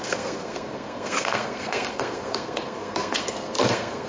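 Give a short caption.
Paper pages being handled and stitched by hand: a run of small rustles, taps and clicks as the stack is shifted and a needle is worked through a hole.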